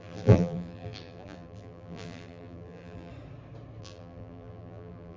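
A single sharp knock about half a second in, then faint clicks and rustles of hands working a small plastic contact lens case, over a steady low hum.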